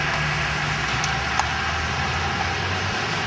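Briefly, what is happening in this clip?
A car's engine and road noise heard from inside the moving car: a steady low drone that shifts slightly in pitch as it drives along.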